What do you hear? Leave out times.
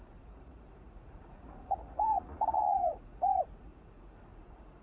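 Spotted dove cooing.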